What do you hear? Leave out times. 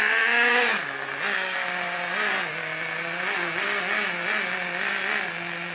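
Small glow-fuel (nitro) engine of a radio-controlled buggy running and revving, its pitch rising and falling over and over as the car drives about.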